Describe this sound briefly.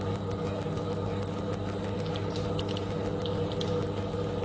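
Heinzelmann CHEF-X blender-cooker motor running steadily, its blade spinning through liquid in the stainless steel jug: an even low hum, with a few faint high ticks.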